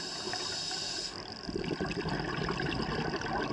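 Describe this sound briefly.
Scuba diver breathing through a regulator underwater. Each breath starts with a short hiss of inhaled air.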